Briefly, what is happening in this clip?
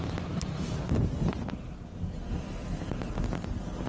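Vehicle noise as picked up by a dashcam inside a car: a steady low engine and road hum.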